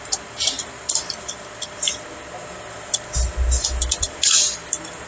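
Computer keyboard typing: scattered, widely spaced key clicks, the loudest near the end, with a brief low rumble about two-thirds through.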